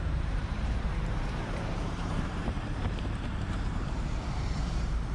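Steady low rumble of road traffic and vehicle engines running.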